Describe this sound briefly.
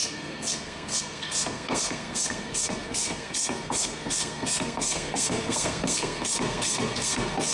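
Hand gouger shaving bagpipe reed cane: the blade carriage is pushed back and forth along its rails, and each pass makes a short scrape. The strokes start slowly.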